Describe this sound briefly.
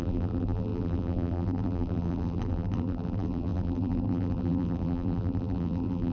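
Cabin noise of an Airbus A320neo on approach with flaps extended: a steady, loud rumble of airflow and its CFM LEAP-1A engines, with a steady hum.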